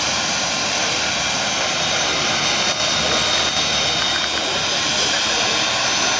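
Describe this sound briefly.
Radio-controlled scale model of an Aérospatiale SA-315B Lama helicopter hovering low, its turbine giving a steady high whine over the rotor noise.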